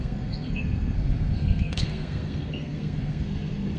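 Small birds chirping, several short, high chirps that drop slightly in pitch, over a low, steady outdoor rumble, with one sharp click about two seconds in.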